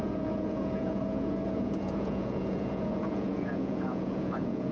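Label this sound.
excavator engine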